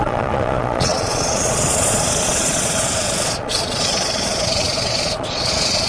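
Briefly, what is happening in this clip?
Electric wood lathe humming steadily while a hand-held turning chisel cuts a spinning redwood blank, a hissing scrape of tool on wood.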